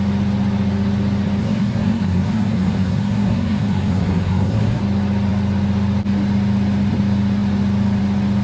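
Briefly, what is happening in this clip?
Steady low machine hum, like a fan or air conditioner running in a small room, with a few brief light ticks and taps from handling the helmet and peeling masking.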